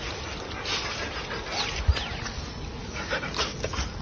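A dog panting faintly at close range, with a few soft ticks and one low thump about two seconds in.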